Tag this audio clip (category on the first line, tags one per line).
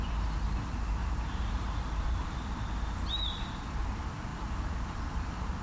Soundscapes > Nature
raspberry-pi
natural-soundscape
soundscape
phenological-recording
nature
meadow
field-recording
alice-holt-forest